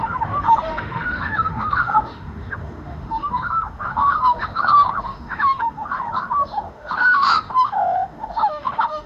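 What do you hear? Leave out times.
Young Australian magpies singing: a continuous warble of fluting, gliding notes.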